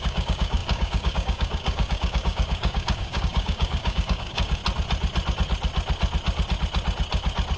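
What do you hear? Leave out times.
Freshly rebuilt Bajaj RE auto-rickshaw single-cylinder four-stroke petrol engine running on its first start after reassembly.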